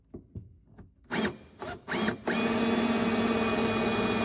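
Cordless drill boring a pilot hole up through a boat's fiberglass hull. A few short trigger blips, each with the motor whining up in pitch, then from about two and a half seconds in the drill runs steadily under load.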